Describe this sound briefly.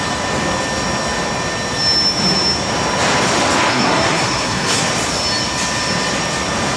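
Automatic board-pack dismantling and planer-feeding line running.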